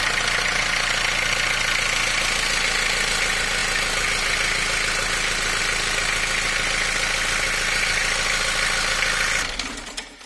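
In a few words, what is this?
engine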